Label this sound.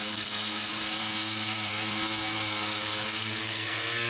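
string trimmer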